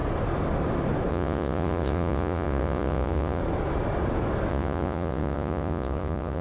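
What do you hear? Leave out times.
Honda scooter riding at road speed: steady wind and road noise on the handlebar-mounted microphone over the engine.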